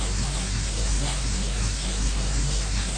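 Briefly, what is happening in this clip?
Steady hiss with a low, even hum beneath it: the recording's background noise, with no speech.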